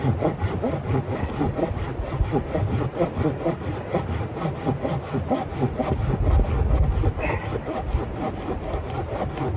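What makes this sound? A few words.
hand saw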